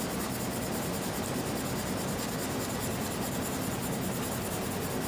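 Staedtler Ergosoft colored pencil shading lightly on cardstock: a soft, steady scratching of the pencil lead on the paper.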